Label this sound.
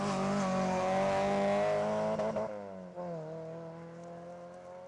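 rally car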